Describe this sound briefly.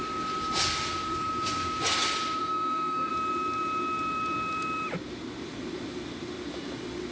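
Industrial machine running with a steady hum.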